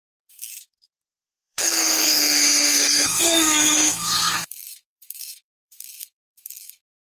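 Short scraping strokes of a hand tool, about two a second, like filing or sawing. They are broken about one and a half seconds in by a power tool running steadily for nearly three seconds, the loudest sound, before the strokes resume.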